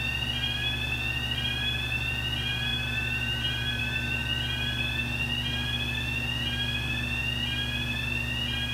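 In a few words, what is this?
warning alarm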